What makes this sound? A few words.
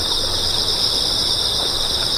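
insects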